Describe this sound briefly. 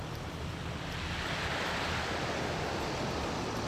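Surf washing onto the beach, with wind buffeting the microphone.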